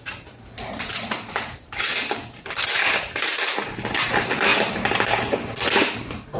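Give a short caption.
Foil wrapper of a Magic: The Gathering draft booster pack being torn open and crumpled by hand.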